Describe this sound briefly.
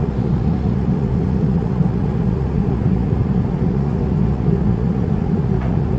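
Steady low machine drone: a constant hum with a hiss over it that does not change.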